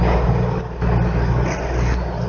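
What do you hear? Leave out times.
Steady low engine rumble of a car on the street outside.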